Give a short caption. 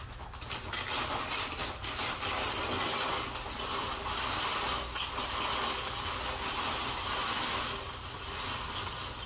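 Doritos tortilla chips rustling and clattering as they are shaken out of a crinkly chip bag into a pot.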